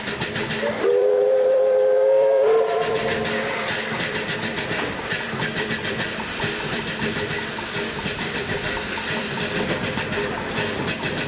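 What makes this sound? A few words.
steam locomotive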